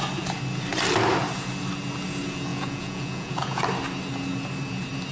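A rigid cardboard product box being handled and its lid opened by hand: a few light clicks and knocks, the loudest about a second in and a smaller cluster near four seconds. A steady low hum runs underneath.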